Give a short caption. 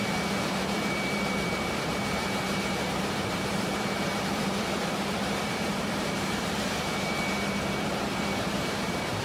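Five-axis CNC router spindle running and milling a curved wooden workpiece: a steady cutting noise with a thin high whine.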